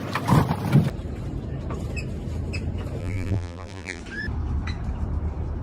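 Several faint, short, high squeaky chirps from an Australian ringneck (twenty-eight parrot), scattered over a few seconds, some gliding briefly up or down. A louder burst of rustling noise fills the first second.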